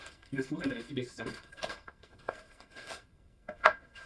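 Cardboard and plastic wrapping rustling as flat-pack wooden table parts are unpacked and handled, ending in a sharp knock.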